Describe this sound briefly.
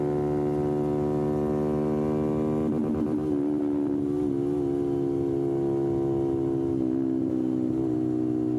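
Honda Grom's 125 cc single-cylinder four-stroke engine at full throttle on track.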